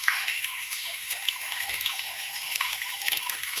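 Water running steadily, an even rushing hiss like a pipe or tap pouring into a shallow concrete pond, with a few faint small ticks or splashes.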